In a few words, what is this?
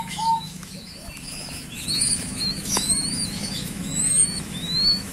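dove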